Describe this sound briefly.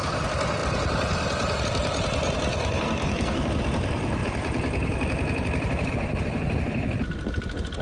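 Single-cylinder diesel engines of two-wheel walking tractors running hard as they drag loaded rice trailers through deep mud, a steady chugging.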